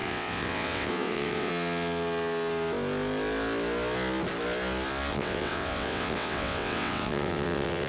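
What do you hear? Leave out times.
Ducati Panigale V4's 90-degree V4 engine breathing through an Austin Racing exhaust, run on a dyno: the revs repeatedly climb, hold briefly and drop.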